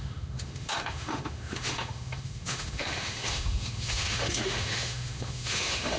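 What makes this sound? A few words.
handling noise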